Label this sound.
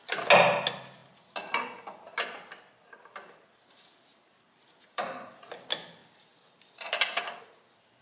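wrench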